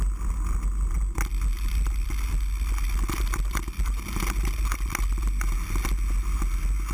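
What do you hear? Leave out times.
Mountain bike ride on a dirt trail: heavy wind rumble on the camera's microphone, with tyre noise and frequent clattering rattles from the bike over the bumps.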